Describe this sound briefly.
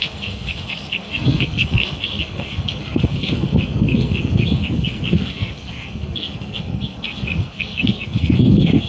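Outdoor riverbank ambience: a continuous, rapid, high-pitched chirring chorus of wildlife, with irregular low rumbles coming and going.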